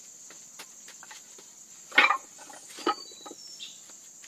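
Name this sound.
hammer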